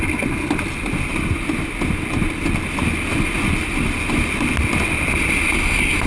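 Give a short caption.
Alpine slide sled running fast down a concrete trough.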